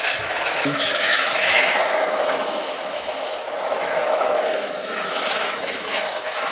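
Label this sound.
spray foam can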